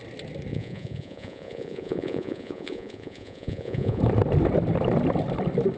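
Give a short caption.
Scuba regulator exhaust bubbles heard underwater.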